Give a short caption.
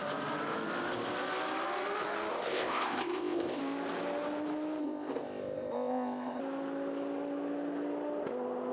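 A race car's engine accelerating hard at full throttle. Its pitch climbs and drops back at each of about five upshifts, the last gears pulling long and nearly level.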